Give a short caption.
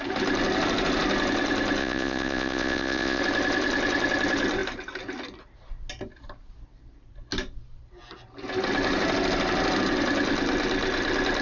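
White 173 sewing machine stitching curves through a fabric sample in four short runs, stopping in between while the fabric is turned, with a few sharp clicks in the pauses.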